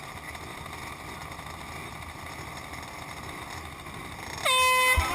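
Air horn blown once as the start signal for a peewee dirt-bike race, a single loud blast lasting about half a second, coming near the end after a steady low background. A few sudden low thumps follow it.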